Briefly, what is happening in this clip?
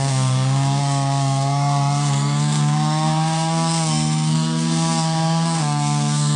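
Brush cutter engine running at high speed while its blade cuts through dense, overgrown grass and weeds.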